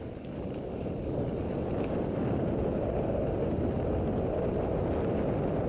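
Mountain bike rolling fast down a dirt singletrack: a steady rumble of tyres on the trail with wind buffeting the microphone, growing a little louder about halfway through, with a few faint ticks and rattles.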